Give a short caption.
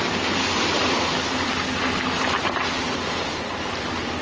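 Steady rush of wind and tyre noise from an SUV driving on a snowy, icy road, heard from outside the vehicle's side window, with a faint low engine hum underneath.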